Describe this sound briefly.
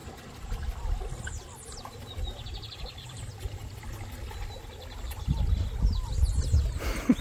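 Water sloshing and trickling around a horse as it wades into a farm pond and swims with a rider on its back.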